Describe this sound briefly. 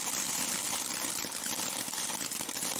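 Ground firework fountains from a Jonathan's Fireworks 'Big Bash' selection box gushing sparks one after another: a steady, unbroken rushing hiss.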